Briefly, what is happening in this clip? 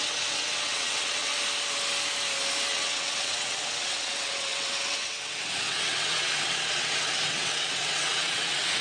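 Angle grinder with a wire cup brush running continuously, scrubbing rust off a steel flywheel and a prop shaft flange. A steady motor whine sits over the hiss of the wire bristles, and its pitch sags briefly a few times under load.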